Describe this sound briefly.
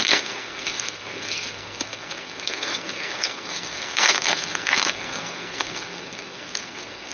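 Cling film and masking tape being peeled off a freshly painted diecast toy model and crumpled, in irregular crinkling and tearing rustles.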